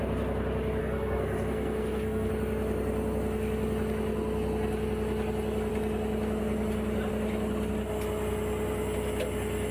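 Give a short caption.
Fishing cutter's trawl winch and engine running steadily as the trawl rope winds onto the winch drum.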